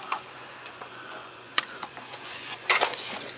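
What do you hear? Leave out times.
Scattered small clicks and rattles of hands working the AC compressor clutch's wiring connector in an engine bay.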